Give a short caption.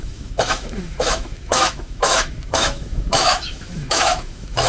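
A metal spatula scrapes and stirs dried acorn skins on a hot iron griddle, in repeated short scraping strokes.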